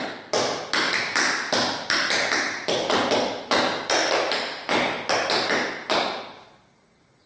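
Metal taps on tap shoes striking a hard tiled floor in a quick, rhythmic run of clicks, a sequence of drops and shuffle ball changes. The tapping stops about a second before the end.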